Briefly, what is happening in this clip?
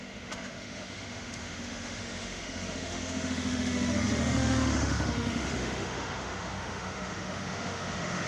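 Two motor vehicles pass close by on the road, one after the other. Each rises to a peak and fades.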